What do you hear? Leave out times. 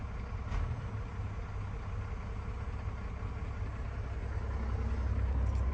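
1989 first-generation Dodge Ram's 12-valve Cummins 5.9 L inline-six turbodiesel idling with a steady low rumble.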